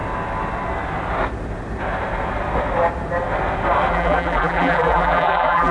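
A train running slowly, heard from the driver's cab, with a steady low rumble and a louder swell of noise near the end.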